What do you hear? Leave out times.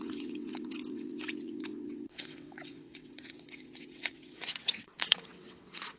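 Water splashing and dripping as a dip net is swept and lifted through a shallow stream, with wading steps.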